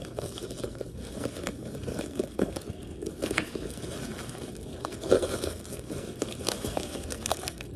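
Plastic bubble wrap crinkling and crackling irregularly as it is cut open and pulled apart by hand.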